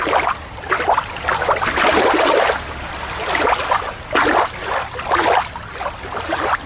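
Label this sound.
water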